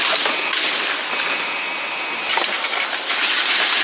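Rustling and crackling of leaves and twigs in several short spells, with one sharp click under a second in, over a steady outdoor hiss; a faint high thin tone sounds through the middle.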